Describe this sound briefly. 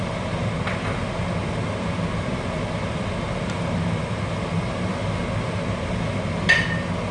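A steady low kitchen hum, with a few sharp clinks of a metal ladle against a nonstick pan as the soup is stirred and served up.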